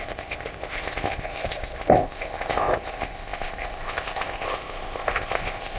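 Cubes of egg paneer frying in hot oil in a kadhai: a steady sizzle with small crackles. One sharp knock about two seconds in.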